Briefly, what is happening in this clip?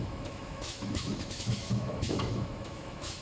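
Automatic alcohol prep pad making and packing machine running.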